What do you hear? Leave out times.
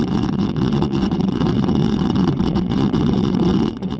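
Steady road and wind noise from a road bike climbing at about 18 km/h, picked up by a handlebar-mounted action camera: a dense, even rumble with a thin hiss above it.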